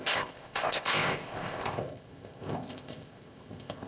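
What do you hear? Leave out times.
Steel log chain clinking and jangling as it is handled at a tractor's loader bucket.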